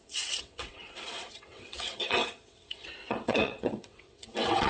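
Kitchenware being handled on a counter and glass-top stove: irregular knocks, clinks and rubbing, with a few sharper knocks, the loudest near the end.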